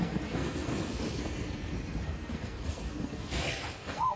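Tank cars of a freight train rolling past close by: a steady, loud rumble of steel wheels on rail. There is a brief high chirp-like tone near the end.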